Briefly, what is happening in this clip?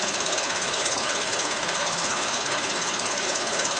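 A 16mm cine projector running steadily, its film mechanism making an even mechanical clatter that does not change.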